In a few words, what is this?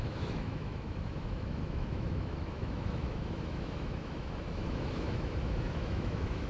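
motorcycle wind noise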